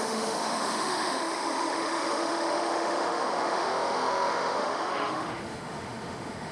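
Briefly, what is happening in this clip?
Muscle cars launching off the line and accelerating hard down a drag strip, the engine note climbing and falling back in steps through the gear changes.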